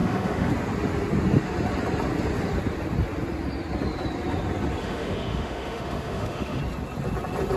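Cars and trucks driving over a railroad grade crossing. Near the end, a pickup towing a flatbed trailer clatters as its wheels bang over the rails.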